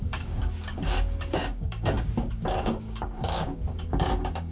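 Metal table pole scraping and rubbing in its floor-mounted socket as it is worked down and twisted to lock, in a series of short irregular strokes.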